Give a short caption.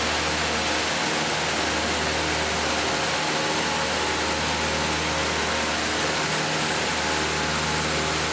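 Cabin drone of a Cessna 172 Skyhawk II's four-cylinder piston engine and propeller in steady cruise-power flight, with wind noise on the airframe.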